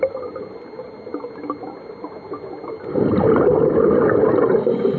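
Underwater sound picked up through a camera housing: faint crackling and clicks, then about three seconds in a scuba diver's exhaled bubbles gurgle loudly for about two seconds.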